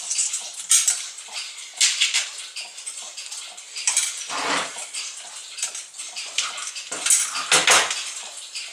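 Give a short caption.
Metal clinks and clicks from a brass Gustav Becker clock movement being dismantled with a screwdriver.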